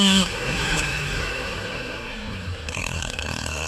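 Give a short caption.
Racing kart engine heard close up from the onboard camera, pulling hard at high revs.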